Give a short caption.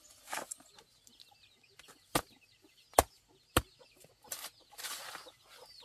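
A hoe striking and scraping into wet mud and stony soil, a dozen or so sharp strikes at irregular intervals, with chickens clucking.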